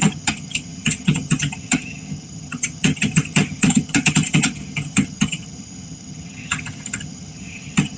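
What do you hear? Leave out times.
Typing on a computer keyboard.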